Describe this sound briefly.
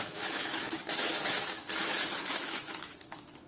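Plastic postal mailer bag and a clear plastic bag crinkling and rustling as they are handled and opened, loud and irregular, coming and going.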